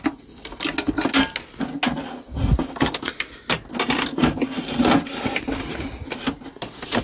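Irregular small clicks, taps and rustles of hands handling cables and plastic fittings inside a caravan boiler housing, with a dull knock about two and a half seconds in.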